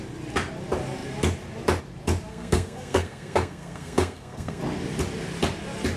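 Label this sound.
knife chopping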